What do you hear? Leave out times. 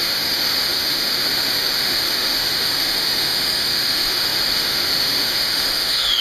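AMT AT-180 model jet turbine running steadily, a high whine over a rushing exhaust hiss.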